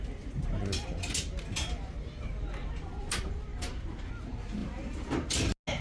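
Boat engine idling at the dock, a low steady rumble under faint background voices. Several sharp knocks cut through it, the loudest near the end.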